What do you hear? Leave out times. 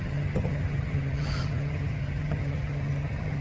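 Steady low hum over a faint hiss of background noise.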